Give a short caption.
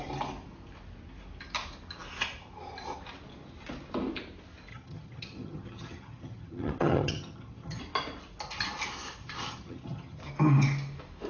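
Chopsticks and rice bowls clinking and tapping at a meal table: scattered light clicks.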